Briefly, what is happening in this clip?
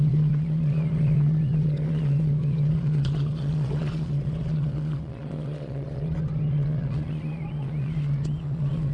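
A steady low engine hum that holds one pitch throughout, with a few faint clicks from rope and pot handling on top.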